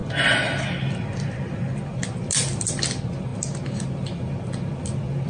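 Crab-leg shell being cracked and pulled apart by hand: a few sharp snaps and crackles, the loudest about two and a half seconds in, over a steady low hum.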